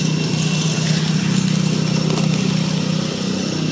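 A steady low hum like a running engine, unchanging throughout, with faint thin high tones held steady above it.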